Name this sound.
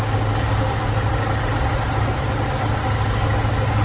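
diesel locomotive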